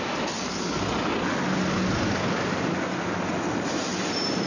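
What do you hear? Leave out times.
Street traffic with double-decker buses: a steady engine rumble and road noise.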